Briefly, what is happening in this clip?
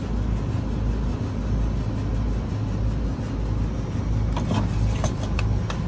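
Daikin VRV III outdoor unit running with a steady low hum, pushing oil out of its opened oil-return line.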